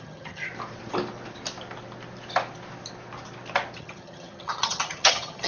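Scattered taps on a laptop keyboard, a few single clicks with a quicker run of keystrokes near the end.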